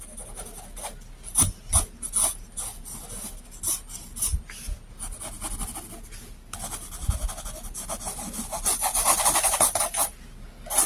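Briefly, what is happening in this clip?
Graphite pencil scratching on paper, in runs of quick repeated strokes and stretches of steady shading.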